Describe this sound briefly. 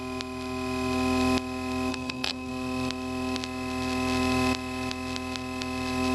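Cessna 152's engine running steadily, heard as a hum of several fixed tones through the cockpit headset intercom.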